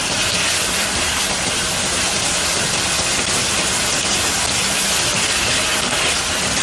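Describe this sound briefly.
Sliced beef and ginger sizzling in a nonstick frying pan while a wooden spatula stirs them.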